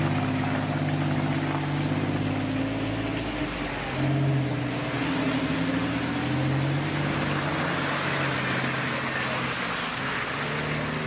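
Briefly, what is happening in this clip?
Off-road 4x4's engine running under varying throttle, its pitch rising and falling in steps as it revs and eases off.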